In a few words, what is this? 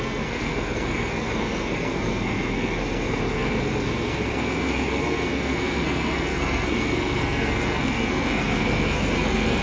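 diesel locomotive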